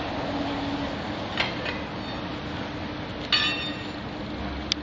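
A steel point bar clinking against tram rails and points as the track switch is changed by hand: three sharp metallic clinks that ring briefly, the loudest about three and a half seconds in, over a steady low hum.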